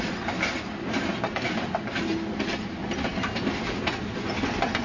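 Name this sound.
train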